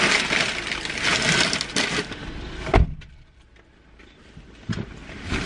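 Plastic shopping bags rustling and crackling as they are loaded into a car's back seat, ended by a single heavy thump of a car door shutting about two and a half seconds in. After a short quiet stretch come small knocks and rustles as someone gets into the front seat near the end.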